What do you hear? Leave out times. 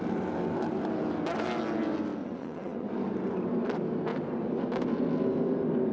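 Pack of endurance race cars' engines running together, many engine notes overlapping into one loud, steady sound.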